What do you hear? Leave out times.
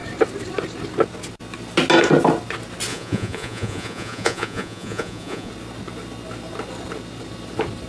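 Clicks, knocks and scraping of pliers and hands working a blender's plastic drive coupling loose from the rusty motor shaft.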